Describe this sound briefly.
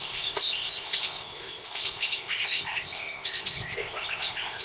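Garden birds chirping and singing on and off, with a few faint knocks and clicks from plastic bottles being handled.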